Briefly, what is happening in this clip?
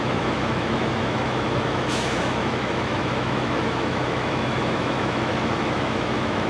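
Boom truck's engine running steadily.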